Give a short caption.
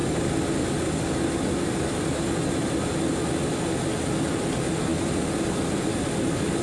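Steady jet-airliner cabin noise during the climb after takeoff: a constant low drone of engines and airflow with a faint high whine above it, heard from inside the cabin.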